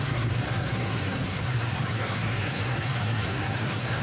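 Boat live-well aerator running: water pouring and trickling steadily into the well over a constant low hum.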